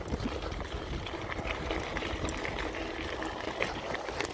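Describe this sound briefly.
Mountain bike rolling over a dirt and leaf-covered trail, heard from the handlebars.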